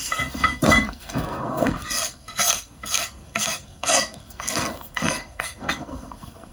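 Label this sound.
turntable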